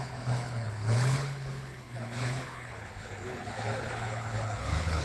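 Race trucks' turbo-diesel engines running hard as they pass on the circuit, a deep engine note rising and falling in pitch, with a few short hissy bursts.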